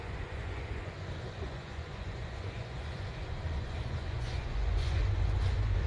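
Double-decker bus running, heard from inside on the upper deck: a steady low engine and road rumble that grows louder for about a second and a half after the middle, then drops back suddenly.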